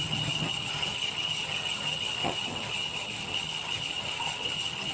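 A steady, high-pitched hissing buzz that starts suddenly and cuts off suddenly.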